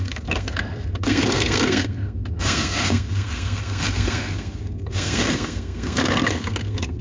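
Plastic snack bags crinkling and crunching as they are handled and packed into a box, in several short bursts.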